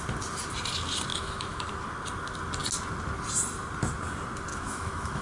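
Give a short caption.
A small square of origami paper being folded and creased by hand on a wooden table: scattered rustles and short scratchy strokes as fingers press and smooth the folds.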